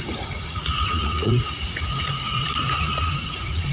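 Night insects trilling steadily at several pitches, with a few faint clicks and scrapes as termite mushrooms are pulled from the soil and handled.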